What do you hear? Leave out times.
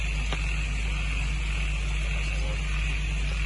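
Heavy rain pouring steadily, with a steady low machine hum running under it.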